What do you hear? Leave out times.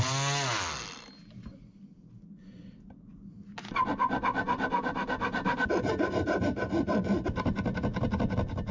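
A hand-held oscillating power tool cuts the corner of an aluminium motorcycle radiator.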